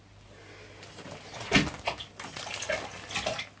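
Bath water splashing and sloshing as a child moves about in the bath: quiet at first, then irregular splashes from about one and a half seconds in, the sharpest one shortly after they begin.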